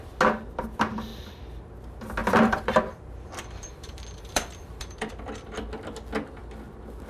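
Clicks and knocks of a rubber washing-machine hose and its metal coupling being handled and fitted to a brass service valve, with two louder knocks about a half and two and a half seconds in.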